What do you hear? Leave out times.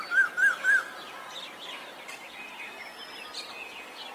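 Several birds calling and chirping.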